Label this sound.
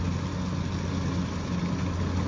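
combine harvester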